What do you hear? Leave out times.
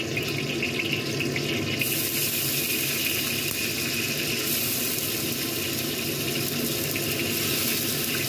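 Tofu cubes frying in hot oil in a wok.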